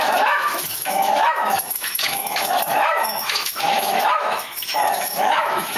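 Small white terrier yipping and whining in a rapid, unbroken string of high calls as it jumps up again and again.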